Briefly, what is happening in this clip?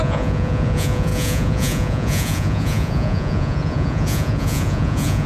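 Heavy construction machinery diesel engines running steadily at the beam lift, a constant low drone.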